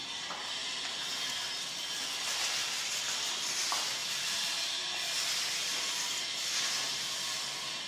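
Paint roller rolling thinned paint onto a wall, a steady wet hiss that swells and eases with the strokes.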